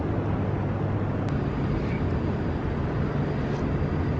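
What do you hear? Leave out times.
Steady city street noise.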